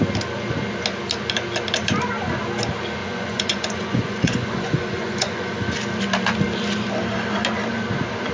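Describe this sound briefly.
Scattered light metallic clicks and clinks of an adjustable wrench and steel fixture parts being handled on a drill press table, over a faint steady hum.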